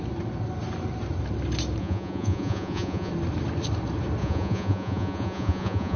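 Alpinestars leather motorcycle gloves being handled and turned over, with soft rustling and a few light clicks; the sharpest click comes about one and a half seconds in. A low steady rumble runs underneath.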